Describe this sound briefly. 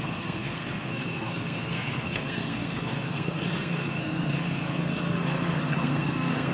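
Outdoor ambience.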